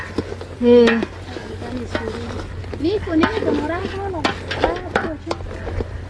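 Chunks of meat sizzling as they fry in an aluminium pot, stirred with a spatula that scrapes and knocks against the pot. Short pitched squeaky sounds come and go over it, the loudest about a second in.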